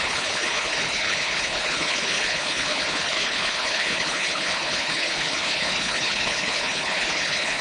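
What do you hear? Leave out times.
Sawmill machinery running steadily with no cut under way, an even, unbroken mechanical noise.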